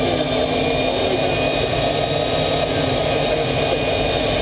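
Small aircraft's engine running steadily and loud, heard from the cockpit while taxiing: an even drone with a thin constant whine above it.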